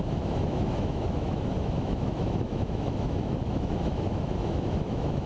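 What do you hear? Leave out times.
Steady wind rush on the microphone of a Honda VFR800X motorcycle cruising at road speed, with the bike's V4 engine and tyre noise blended in beneath it.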